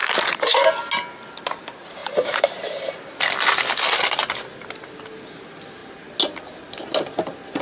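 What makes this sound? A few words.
packaging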